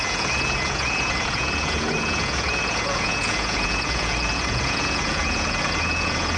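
Level crossing warning alarm sounding in good working order, a short tone with a quick rising start repeating about twice a second. A low engine rumble from waiting road traffic runs underneath.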